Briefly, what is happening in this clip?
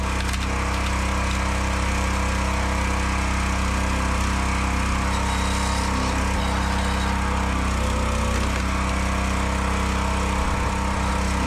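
Small petrol engine of a log splitter running at a steady note throughout while logs are split, with some cracking of wood.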